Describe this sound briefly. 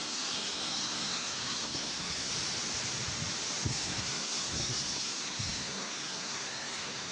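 Heavy cyclone rain and strong wind as a steady, dense hiss.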